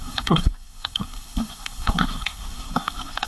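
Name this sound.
water splashing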